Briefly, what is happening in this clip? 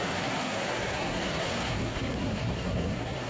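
Ocean surf breaking on the beach in a steady rush, with wind rumbling on the microphone.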